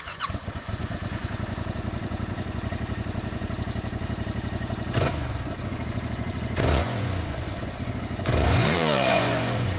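Stock exhaust of a Yamaha R7's CP2 parallel-twin engine: it cranks and catches about half a second in, then idles. The throttle is blipped twice, then given one bigger rev that rises and falls back to idle. This is the baseline stock exhaust sound, which the owner finds lacking in grunt.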